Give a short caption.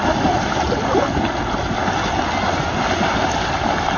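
Lake water lapping and sloshing close by, a steady watery wash.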